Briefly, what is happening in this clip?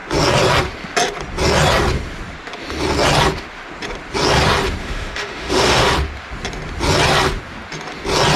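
Round chainsaw file in a filing guide rasping across the cutters of a Stihl saw chain, sharpening them at a 30-degree angle.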